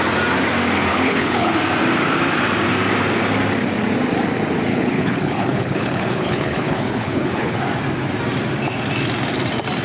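Steady street traffic noise, with voices faintly in the background.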